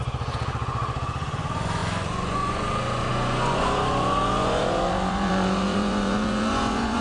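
2014 Kawasaki Ninja 650's parallel-twin engine pulling away from low revs, its note rising steadily for several seconds as it accelerates, then holding at a steady pitch near the end.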